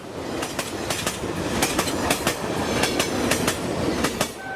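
Continuous rumbling with irregular sharp clattering clicks, then a steady pitched tone, like a horn or whistle, starting near the end.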